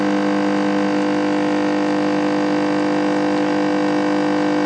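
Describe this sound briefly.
Krups Nespresso capsule machine brewing, its pump humming steadily as coffee runs into the mug.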